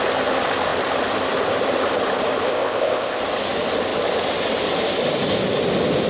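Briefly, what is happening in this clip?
Sea waves breaking and washing up a shingle beach of small rounded stones, with the backwash pulling the pebbles down with the water. The rush of water swells and eases in slow surges.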